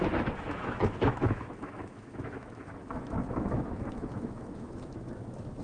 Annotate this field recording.
Tormenta de verano a su paso por Sant Bartomeu, resonando en los campos, valles y colinas que rodean el pueblo.